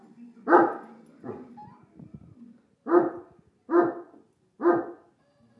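Newfoundland dog barking at a mechanical toy running across the floor. There is one bark about half a second in and a weaker one just after, then four short barks spaced about a second apart.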